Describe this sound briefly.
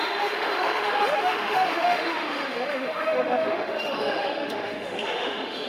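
Indoor basketball game with the ball bouncing on the court and players and onlookers shouting and talking, echoing in a large hall.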